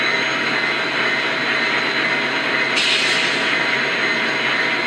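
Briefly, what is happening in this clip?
Sound-equipped N-scale model of a VIA Rail F40PH-2D diesel locomotive playing its recorded diesel engine sound while standing still.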